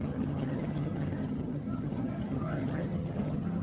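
Dodge Ram's Cummins turbo-diesel engine running hard under load as the pickup pulls a weight sled, with a whistle rising in pitch near the end as the turbo spools up.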